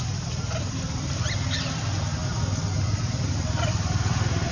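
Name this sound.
ambience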